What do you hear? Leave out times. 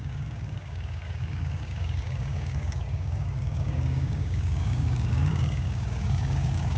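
Off-road race vehicle's engine running, a low rumble that grows steadily louder.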